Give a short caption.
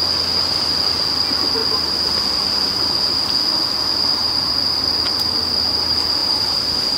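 Crickets singing outdoors at night: an unbroken, steady high-pitched trill. A faint low hum sits underneath for much of the time.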